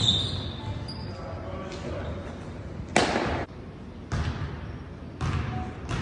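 A sharp smack echoing in a gymnasium about two and a half seconds in, followed by three or four duller thumps roughly a second apart.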